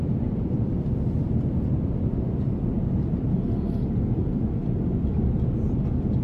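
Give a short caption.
Jet airliner cabin noise in cruise flight: a steady low rumble of engines and rushing air heard from inside the cabin.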